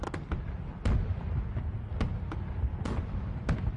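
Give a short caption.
Aerial fireworks display with shells bursting in rapid, overlapping succession: a constant low rumble of booms with frequent sharp cracks and no pause.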